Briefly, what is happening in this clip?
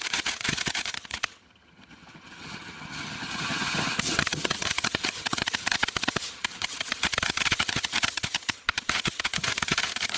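TNT Iron Horse ground fountain firework spraying sparks with dense, continuous crackling.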